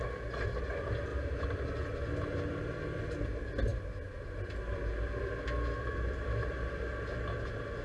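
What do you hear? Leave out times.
Deutz-Fahr 5100G tractor's diesel engine running steadily, heard from inside the cab while it drives.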